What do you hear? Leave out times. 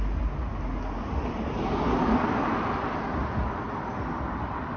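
Urban road traffic.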